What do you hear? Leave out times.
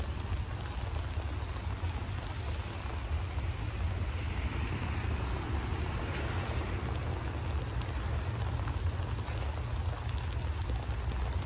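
Container freight train rolling past.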